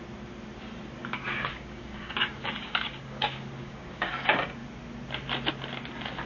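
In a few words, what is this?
plastic bag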